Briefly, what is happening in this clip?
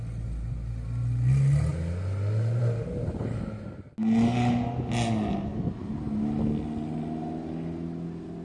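Porsche 911 GT3 RS's naturally aspirated flat-six engine pulling away at low speed.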